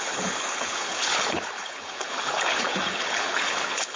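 Kayak paddling on moving water: paddle strokes and splashing, with a sharp knock about one and a half seconds in and another near the end.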